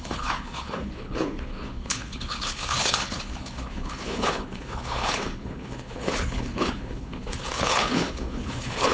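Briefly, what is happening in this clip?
Crunching of soft, snow-textured ice being bitten and chewed: a dense run of crisp crackles, with several louder bites that come and go.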